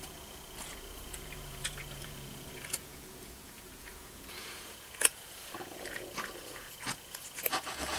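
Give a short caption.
Cat eating from a plastic bowl: scattered small clicks and crunches.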